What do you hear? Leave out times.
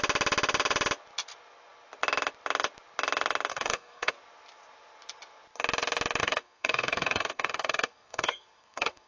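Metal leather-stamping tool struck rapidly with a mallet while tooling carved leather, in runs of tapping that start and stop abruptly, with short pauses between.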